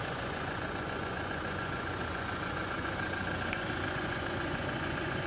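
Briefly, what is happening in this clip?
Toyota Hilux Revo pickup's engine idling steadily.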